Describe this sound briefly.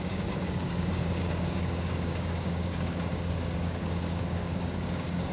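Combine harvester's diesel engine running steadily with a low, even hum.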